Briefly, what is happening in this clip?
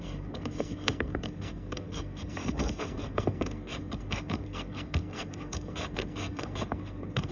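Kraft paper mailer bag being handled and opened.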